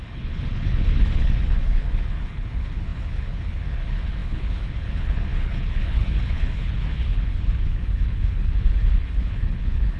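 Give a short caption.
Airflow buffeting the camera's microphone in paragliding flight: a loud, steady low rumble.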